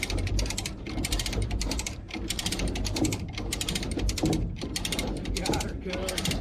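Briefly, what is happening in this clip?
Trailer-mounted hand winch being cranked.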